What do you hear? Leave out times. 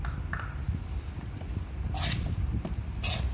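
Flour and milk being mixed by hand into dough in a metal bowl: about half a dozen short scraping and rustling strokes as the fingers drag the flour against the bowl, over a steady low rumble.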